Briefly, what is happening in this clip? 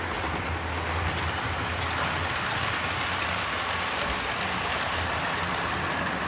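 OO gauge model trains running on the layout: a steady running noise with a low hum underneath.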